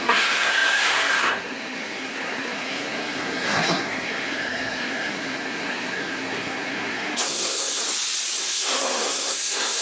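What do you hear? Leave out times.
Machine-shop sounds: a milling machine running with a steady hum, broken by loud hissing blasts.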